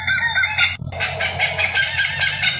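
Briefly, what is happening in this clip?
Hornbills calling.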